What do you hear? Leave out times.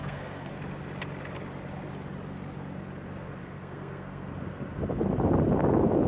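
AH-64 Apache helicopter running on the ground, its twin turboshaft engines and turning rotor giving a steady low hum.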